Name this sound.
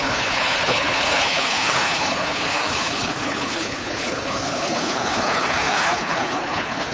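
airplane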